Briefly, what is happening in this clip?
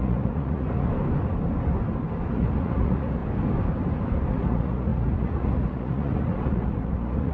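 Steady rumble of a car driving along a paved road, heard from inside the cabin: tyre, engine and wind noise.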